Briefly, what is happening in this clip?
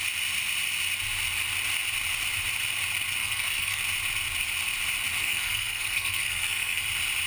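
Honda Civic lapping a race track: a steady loud roar of wind and road noise, with the engine note faintly rising and falling beneath it through gear changes and throttle.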